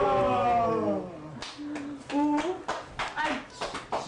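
A loud, long held vocal note, falling slightly in pitch, that stops about a second in. It is followed by a quick, uneven series of hand claps mixed with short vocal sounds.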